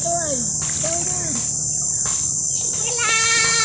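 Steady high-pitched drone of insects, with a few short rising-and-falling voice-like calls in the first second and a half and one longer held call near the end.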